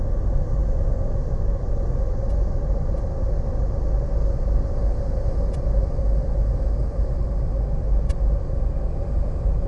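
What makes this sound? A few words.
rumble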